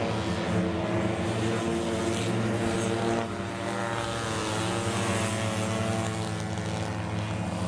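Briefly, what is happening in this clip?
A pack of mini-speedway motorcycles racing.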